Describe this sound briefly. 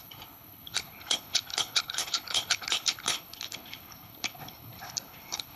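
Sugar-coated chocolate buttons clicking against the clear plastic tube of a toy candy dispenser as they are tipped and shaken out.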